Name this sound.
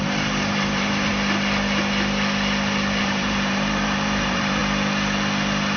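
hot air station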